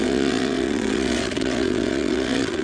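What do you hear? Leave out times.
KTM 300 XC two-stroke single-cylinder dirt bike engine under way, its pitch rising and falling over and over as the throttle is worked, with scattered clicks and clatter.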